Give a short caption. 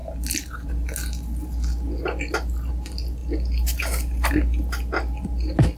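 Close-up chewing of pepperoni pizza with soft, wet mouth clicks.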